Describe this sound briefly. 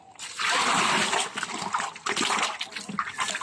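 Live fish tipped into a metal drum of muddy water.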